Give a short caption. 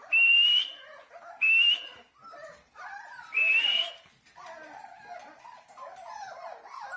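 Puppies whining.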